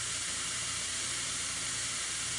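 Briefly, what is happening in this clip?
Hose-fed hand die grinder running with a loud, steady hiss while the teeth of a band-saw blade are ground.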